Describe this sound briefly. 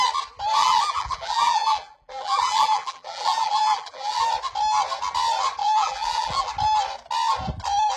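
Cranes calling with loud, honking trumpet-like calls.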